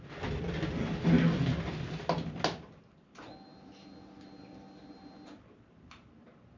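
Clattering and clicks of parts being handled, then a small motor whines steadily for about two seconds and cuts off abruptly, followed by a single click.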